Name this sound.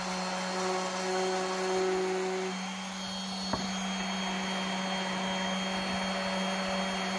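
orbital sander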